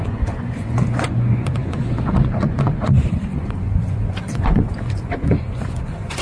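A series of clicks and clunks from the door latch and handle of a 2016 BMW 320i (F30), the loudest about halfway through, as the car is unlocked with the key because the battery is dead and the rear door is pulled open.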